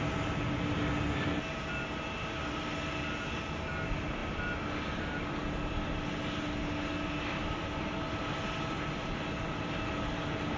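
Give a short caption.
Jet airliner engines, presumably the Airbus A321neo's, running steadily: a constant whine of several held tones over a broad rush, with no rise or fall in pitch.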